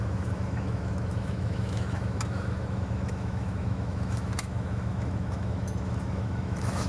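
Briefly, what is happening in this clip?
Steady low hum of an idling truck engine. Over it come a few sharp metallic clicks and clacks as the tensioned strap buckles on a trailer's rear tarp curtain are worked loose.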